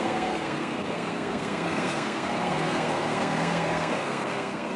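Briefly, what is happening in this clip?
Off-road vehicle engine running under way, its pitch rising and falling with the throttle.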